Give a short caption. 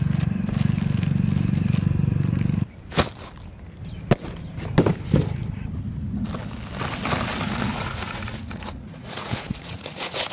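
Clear plastic wrapping crinkling and rustling as a toy tractor is handled and pulled out of its bag.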